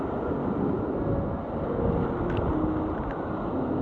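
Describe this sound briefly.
Whitewater rapids rushing close around a kayak running them: a steady, dense roar of churning water.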